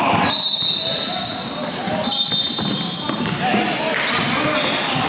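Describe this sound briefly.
Indoor basketball game echoing in a large hall: the ball bouncing on the court, sneakers squeaking in short high chirps, and players calling out.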